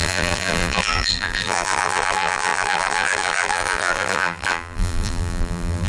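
Hacksaw cutting through red deer antler in quick rhythmic strokes. After a short break, rasping strokes shape a piece of the antler for about three seconds, then stop, leaving a low hum.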